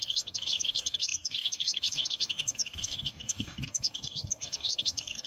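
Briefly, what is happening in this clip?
European goldfinches singing in chorus: quick, liquid twittering, chirps and trills from several birds overlapping without a break.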